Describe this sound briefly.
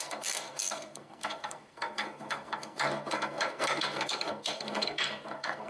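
Socket ratchet clicking in quick runs as it backs out a 12 mm bolt holding a motorcycle fuel tank, turned through a long extension.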